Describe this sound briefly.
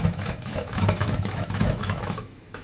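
Hand wire whisk beating runny batter in a ceramic bowl: fast, continuous clattering of the tines against the bowl.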